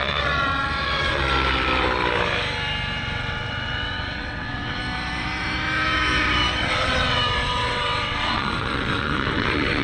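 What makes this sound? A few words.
RC helicopter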